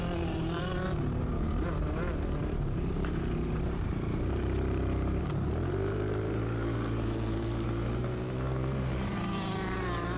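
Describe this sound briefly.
Honda CRF125F dirt bike's single-cylinder four-stroke engine under way, its pitch climbing and dropping again and again as the throttle is rolled on and off through corners and straights.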